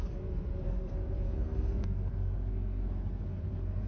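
A bus's engine and road rumble heard from inside the cabin: a heavy low rumble with a steady drone that rises slightly in pitch, and a single click about two seconds in.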